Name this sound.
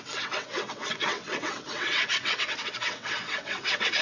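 glue bottle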